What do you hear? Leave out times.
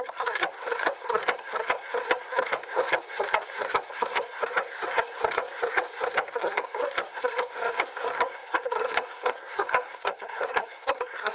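Continuous rapid rattling clatter picked up at the bow of a moving rowing shell, where the camera is mounted.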